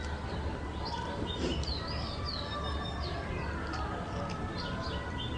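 Small birds chirping repeatedly in the background, with a few sharp clicks of forks on plates and a steady low hum underneath.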